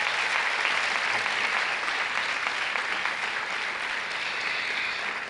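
An auditorium audience applauding: steady clapping from many hands that thins a little near the end.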